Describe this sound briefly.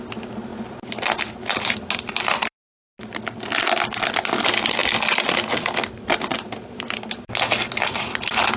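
Foil chocolate-bar wrappers crinkling and tearing as they are opened by hand, in stretches of dense crackling with short breaks, with slabs of chocolate tipped into a clear measuring cup.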